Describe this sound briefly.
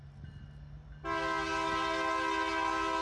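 Diesel locomotive horn on Canadian Pacific heritage unit SD70ACu 7019, sounding the grade-crossing pattern.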